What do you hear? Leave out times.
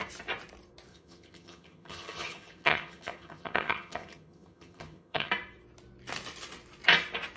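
Tarot cards being shuffled and handled on a table.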